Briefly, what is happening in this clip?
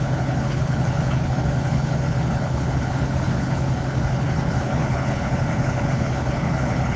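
Steady low machinery drone at a hydraulic truck dumper holding a loaded semi tipped nose-up, with a constant higher hum on top.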